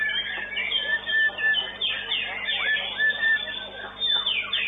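Caged songbird singing a fast, varied run of short whistles, chirps and gliding notes, over a faint steady hum.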